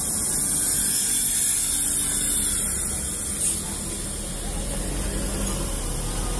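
Diesel coach bus driving slowly past close by: a low engine rumble that grows from about halfway through, over a steady high hiss.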